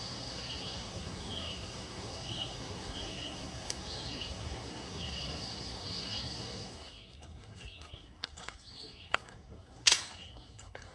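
Birds singing outside, a repeated short chirp and a thin held whistle, over a steady hiss. About seven seconds in it drops to a quieter woodland background with scattered clicks and a sharper knock near ten seconds.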